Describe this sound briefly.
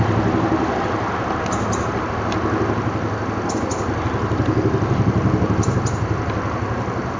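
Boeing CH-47 Chinook tandem-rotor helicopter approaching: a steady low rotor drone with fast, even pulsing from the blades.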